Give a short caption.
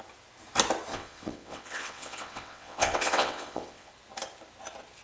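A thin metal pick prying and scraping at a microwave turntable motor's housing, with a run of sharp metallic clicks and clinks as the inner cover and its stamped metal plate come loose.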